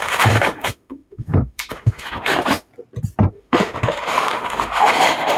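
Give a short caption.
Hands handling an opened trading-card box: the cellophane wrapper crinkling and cardboard knocking.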